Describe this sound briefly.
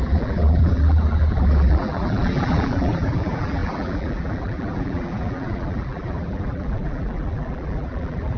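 Big waves breaking on rocks: a steady roar of surf.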